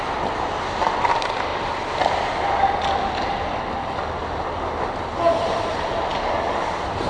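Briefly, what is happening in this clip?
Ice hockey game sounds in an indoor rink: a steady wash of skate blades on the ice and rink noise, with a few sharp clicks of sticks and puck.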